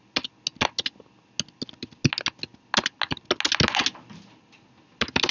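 Computer keyboard typing: irregular key clicks as a sentence is typed, with a quick run of keystrokes about two and a half to three and a half seconds in and a short pause before a last few.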